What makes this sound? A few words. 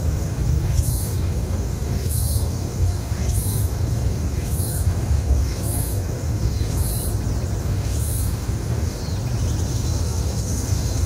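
insects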